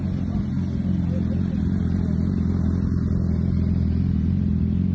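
A car engine idling close by, a steady low rumble with no revving.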